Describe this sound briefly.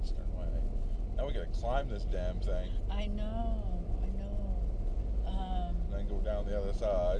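Steady low rumble of a car's engine and tyres on a narrow road, heard from inside the cabin, with voices talking now and then over it.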